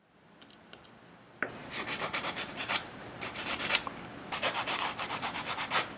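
A tiny wooden block held in tweezers is rubbed back and forth on a file in quick rasping strokes. The strokes come in three runs with short pauses, starting about one and a half seconds in.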